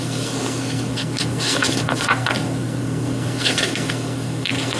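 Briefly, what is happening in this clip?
Glossy paper pages of a booklet being turned and handled, rustling in three short bursts.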